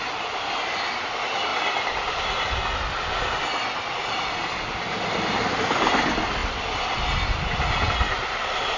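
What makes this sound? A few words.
freight train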